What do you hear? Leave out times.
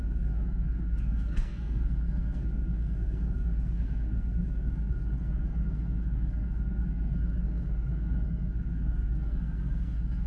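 Inside a moving electric suburban train: steady low rumble of the wheels and running gear on the rails.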